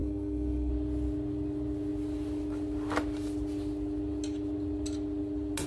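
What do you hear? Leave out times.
Stick (arc) welder humming steadily, with a few sharp clicks as the electrode touches the work.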